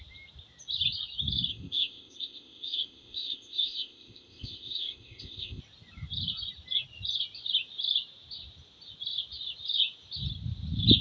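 Small birds chirping continuously, short high chirps repeating several times a second, over faint low rumbles. A louder low-pitched sound comes in about a second before the end.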